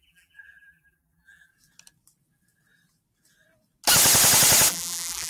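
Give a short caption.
A rifle shot at a wild boar, picked up by the thermal riflescope's own microphone.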